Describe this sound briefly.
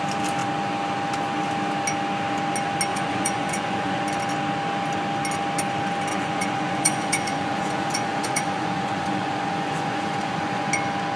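Steady hum of a laminar flow cabinet's blower fan. Over it come scattered light clicks and crinkles of foil and glassware being handled.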